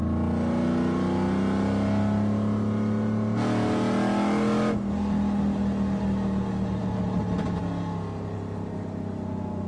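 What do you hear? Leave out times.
Cammed LS-family V8 of a single-cab Chevrolet Silverado, heard from inside the cab, running with a steady drone at freeway cruise.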